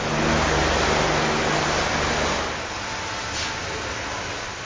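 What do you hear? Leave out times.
Fire-engine motors running with a steady rushing noise and a low engine hum.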